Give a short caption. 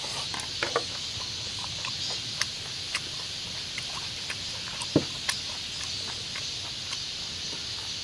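Scattered eating sounds, chewing and slurping noodles with sharp clicks of utensils against dishes, over a steady high chirring of insects.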